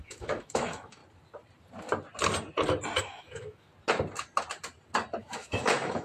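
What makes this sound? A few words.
hydraulic pump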